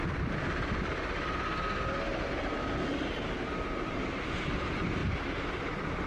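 Caterpillar 972M XE wheel loader's diesel engine running steadily as the machine works, a constant low rumble. A few faint short high tones sound around the middle.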